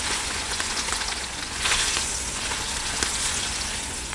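Sous-vide-cooked chuck roast pieces searing in smoking-hot avocado oil in a cast-iron pan: a steady sizzle with scattered crackles and pops, swelling about one and a half seconds in and easing off toward the end.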